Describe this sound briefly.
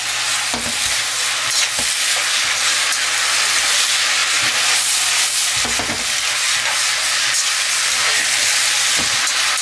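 Chow mein noodles and vegetables sizzling in a hot wok while being stirred and tossed with chopsticks.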